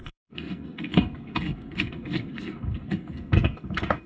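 Irregular clicks, taps and rubbing from hands handling a diesel heater's plastic housing and a screwdriver on a desktop, with a denser run of clicks near the end.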